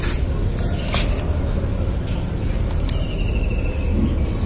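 Outdoor ambience with a bird giving a short, slightly falling call about three seconds in, and a few sharp clicks, the loudest at about the same moment.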